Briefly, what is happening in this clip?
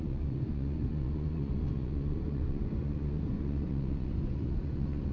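Steady low roar of an airliner cabin on its descent, the engines and the airflow over the fuselage heard from a window seat. Faint steady whining tones sit over the roar.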